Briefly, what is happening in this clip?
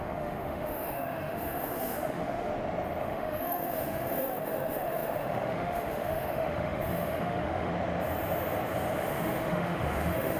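TTC Toronto Rocket subway train pulling into an underground station platform. A steady rumble runs under on-and-off high-pitched squeals during the first two-thirds, and a steady low hum grows as the train slows alongside the platform.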